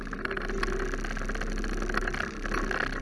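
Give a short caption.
Evinrude 3-horsepower two-stroke outboard motor running steadily at low speed, driving a small dinghy.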